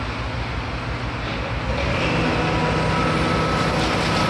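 Hitachi Zaxis 350 high-reach demolition excavator's diesel engine running with a steady low rumble. About two seconds in it comes under load, growing louder with a steady whine, and a few sharp knocks follow near the end.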